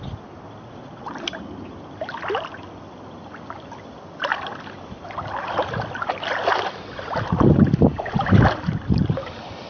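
Bare feet wading through shallow stream water over a sandy bottom. First a few small splashes, then louder sloshing steps in the second half, with the heaviest two near the end.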